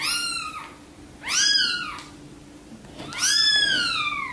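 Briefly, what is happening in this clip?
Newborn kitten crying.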